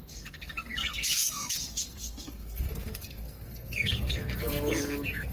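A colony of budgerigars chirping and chattering, with a short burst of squawky chatter about a second in and more calling around three and a half to four and a half seconds in, over a low rumble.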